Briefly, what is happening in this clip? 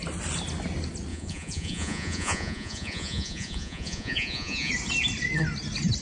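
Several songbirds singing, with quick runs of high chirps and trills over a low, steady background rumble.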